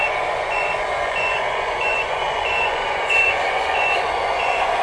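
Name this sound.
reversing alarm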